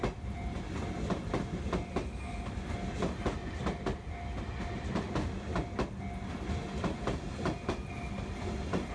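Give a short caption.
Japanese level-crossing warning bell ringing steadily while a Sotetsu electric commuter train passes close over the crossing.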